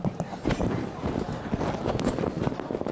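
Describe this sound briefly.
Microphone handling noise.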